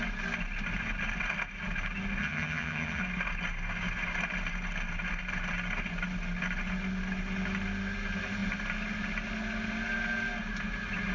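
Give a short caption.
Ministock race car's engine heard from inside the cockpit at racing speed.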